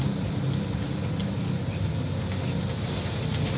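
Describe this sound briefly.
City bus under way, heard from inside the cabin: a steady low engine drone and road rumble, with scattered light clicks and rattles.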